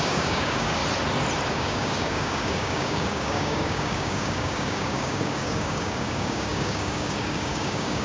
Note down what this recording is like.
A lot of Starlings in autumn, Zoom H6 canon microphone